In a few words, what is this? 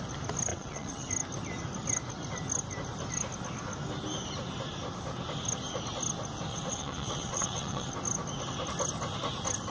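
insect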